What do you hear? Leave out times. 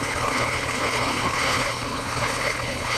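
Wood lathe running with a steady hum while a skew chisel, held flat as a scraper, cuts the tenon on a spinning end-grain anacua bowl blank.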